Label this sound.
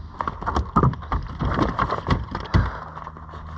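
kayak knocks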